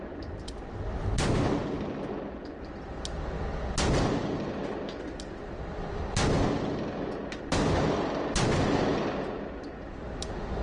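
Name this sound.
pistol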